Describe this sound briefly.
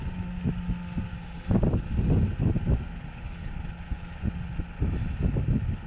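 Hitachi hydraulic excavator's diesel engine working under load.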